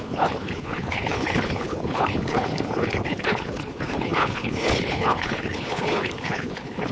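Walking footsteps on a concrete sidewalk at a steady pace, about two steps a second.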